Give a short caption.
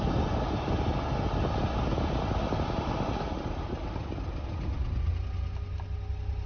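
A 1996 Honda Acty van's small three-cylinder engine idling with a steady low hum.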